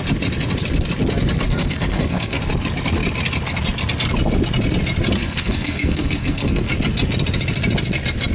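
Fishing boat's engine running steadily at idle.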